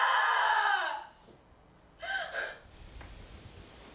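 A young woman screaming, one long high cry that falls away about a second in, then a shorter, broken cry about two seconds in.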